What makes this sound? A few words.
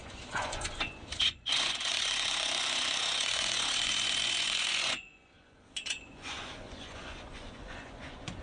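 power drill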